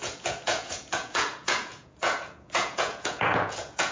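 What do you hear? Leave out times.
Tarot cards being shuffled by hand.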